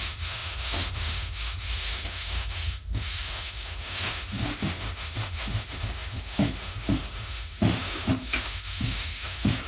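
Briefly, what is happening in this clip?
A gas stove's enamel top being scrubbed by hand: a quick, continuous run of rubbing strokes.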